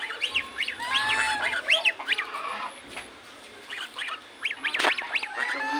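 A flock of domestic geese honking: many short calls overlapping, in two bouts with a brief lull between them.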